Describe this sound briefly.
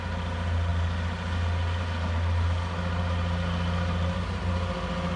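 Diesel engine of a Komatsu D31 crawler bulldozer running steadily under load as it pushes dirt, a continuous low drone.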